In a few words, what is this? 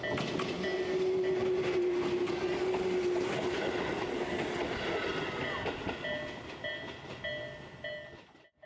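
level crossing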